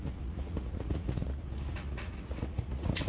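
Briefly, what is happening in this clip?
Strong wind buffeting an ice-fishing shelter: a steady low rumble with a few light clicks and taps scattered through it.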